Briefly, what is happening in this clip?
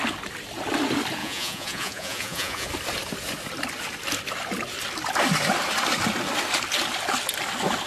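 Shallow water splashing and trickling in irregular surges as hands and legs work through a flooded paddy and a net trap is hauled up.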